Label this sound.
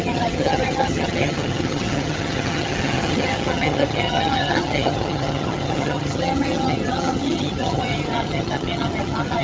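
vehicle engine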